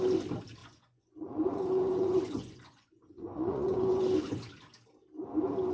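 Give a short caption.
Samsung washing machine on a wash cycle with a comforter inside.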